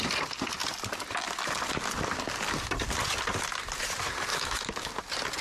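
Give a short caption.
Dry brush and debris being pushed through and moved, giving irregular crackling, rustling and snapping.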